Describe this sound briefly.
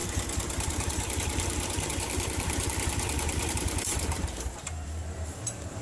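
Suzuki Smash 110's single-cylinder four-stroke engine idling with a fast, rough clattering knock (klotok), the sign of a loose timing-chain tensioner adjustment.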